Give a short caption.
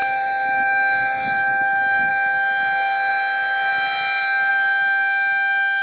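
Federal Signal 2001 single-tone electromechanical rotating siren sounding a steady tone during a test, held at one pitch. It grows louder and softer as the horn rotates.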